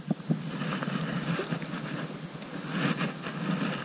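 Wind rumbling on an action-camera microphone by a river, with two light handling knocks about half a second in and a faint steady high whine.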